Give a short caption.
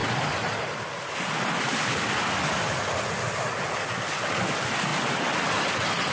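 Sea water washing and lapping in the shallows, in slow swells, with wind buffeting the microphone.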